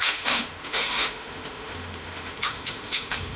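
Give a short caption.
A person slurping thick flat wheat noodles in a minced-meat chilli sauce.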